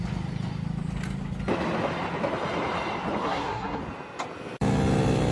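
Field sound at a railway level crossing: a steady low hum, then a vehicle passing that swells from about one and a half seconds in and fades away, before the sound cuts to a different steady low hum near the end.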